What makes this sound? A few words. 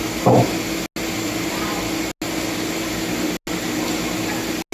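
hum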